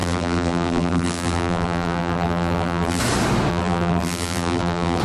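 Keihan commuter train standing at the platform, its equipment humming steadily, with three short hisses of air and a sharp click near the end.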